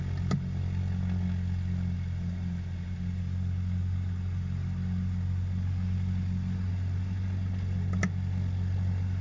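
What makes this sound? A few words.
aircraft engine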